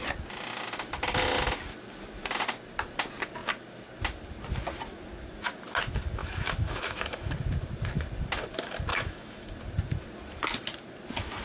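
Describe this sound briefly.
Small cardboard box and plastic packaging of an N-scale model freight car being opened by hand: scattered faint clicks and taps.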